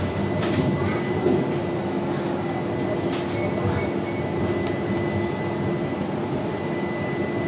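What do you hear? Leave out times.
Interior of a CAF Urbos 3 tram's driver's cab while it runs along street track.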